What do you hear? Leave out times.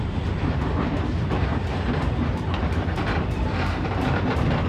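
Vintage electric trolley car running along its track, heard from inside the car: a steady low rumble with rapid clicks and rattles from the wheels on the rails.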